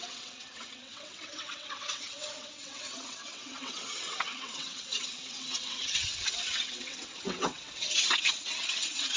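Water from a garden hose spraying and splashing against a muddy backhoe loader's tyre and bodywork, a steady hiss. There is a thump about seven and a half seconds in, and the spray gets louder just after.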